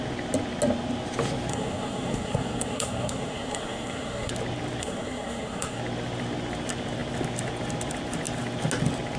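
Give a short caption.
Scattered sharp clicks and light taps of metal needle-nose pliers and a handled circuit board as electrolytic capacitors are twisted off it.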